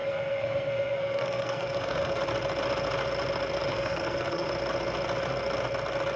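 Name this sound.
milling machine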